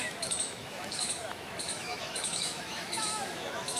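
Small birds chirping in the background, short high calls repeating about twice a second over a steady ambient hiss.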